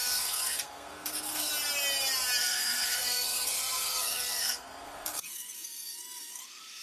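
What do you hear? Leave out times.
Small corded angle grinder with a cutoff wheel cutting sheet metal.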